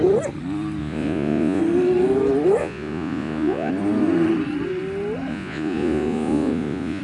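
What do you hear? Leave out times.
Several spotted hyenas calling over one another: moaning calls that bend up and down, broken by about five sharply rising whoops.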